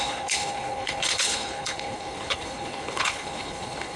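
A quick run of sharp metallic clicks and clacks as a Sig P220 pistol is handled and put back in its holster, about eight in three seconds.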